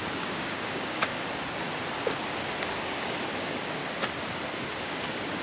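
Steady rush of water from a waterfall, with a few sharp clicks over the top.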